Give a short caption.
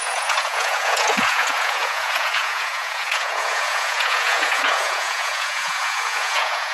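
Rear-loader garbage truck running at the curb as a steady noisy hiss, with scattered knocks and rattles of plastic trash carts being rolled up to and hooked onto its rear cart tipper.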